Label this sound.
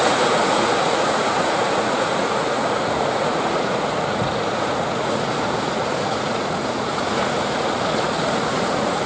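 boat engine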